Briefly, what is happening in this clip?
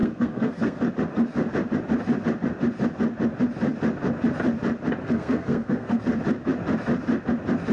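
Steam train running at speed.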